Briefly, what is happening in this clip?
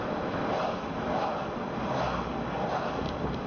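Steady rush of road and wind noise inside the cab of a moving vehicle, with a few soft swells in the noise.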